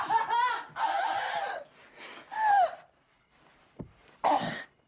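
People's voices reacting without clear words: short laughter-like sounds and exclamations in the first three seconds, one with a falling pitch. A single sharp tap comes about four seconds in, then a brief throaty voice sound.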